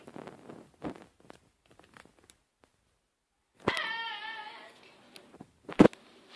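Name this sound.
camera handling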